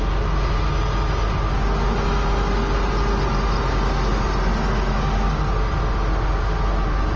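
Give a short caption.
Universal 650 (U650) tractor's four-cylinder diesel engine running loud and steady, pulling a three-furrow plough.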